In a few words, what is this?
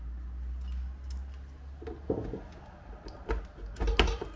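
knocks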